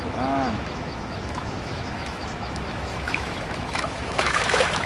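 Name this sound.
fish splash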